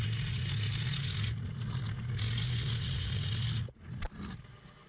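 Wood lathe turning at 500 RPM while a 35 mm Forstner bit bores into the end grain of a wood-and-resin vase: a steady low hum under a loud, dense hiss of cutting. It cuts off suddenly about four seconds in, followed by a couple of brief knocks.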